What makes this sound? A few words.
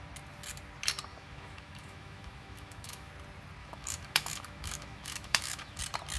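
ratchet wrench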